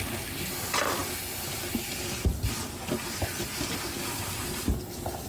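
Kitchen faucet running, its stream splashing over a head of hair and into a stainless steel sink, with a few short knocks. The flow drops away near the end.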